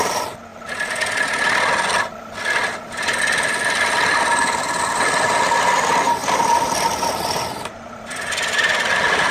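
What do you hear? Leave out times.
A hand-held turning tool cutting a spinning wooden bowl blank on a lathe.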